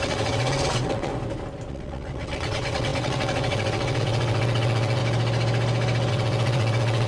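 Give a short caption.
The 360 cubic-inch FE V8 of a 1968 Ford F350 running on choke just after its first start in years.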